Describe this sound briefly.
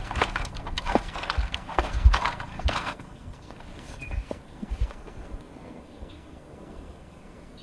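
Irregular knocks, bumps and rustles from a handheld camera being moved about while someone walks and pulls off boots and socks.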